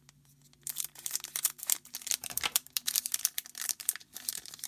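Foil trading-card booster pack wrapper crinkling and crackling as it is cut and pulled open by hand, with a brief lull about half a second in.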